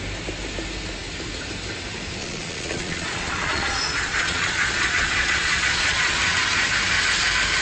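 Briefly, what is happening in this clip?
Hobbytrain model steam locomotive and coaches running on plastic viaduct track: the small electric motor whines and the wheels click fast over the rails.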